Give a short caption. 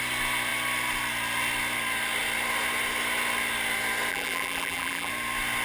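Handheld leaf blower running steadily at high speed with an air rush, its pitch dipping slightly now and then as it is swung.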